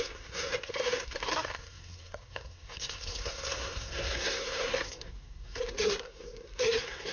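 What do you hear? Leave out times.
Crushed-stone coarse aggregate scooped with a metal scoop and poured into a metal cylindrical measure, stones clattering and rattling against the metal over a ringing tone. It comes in several separate scoopfuls with short pauses between them.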